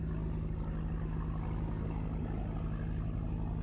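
Fast ferry's engines running steadily, a constant low drone, as the boat turns to set its heading out of the harbour, with a steady hiss of water and air over it.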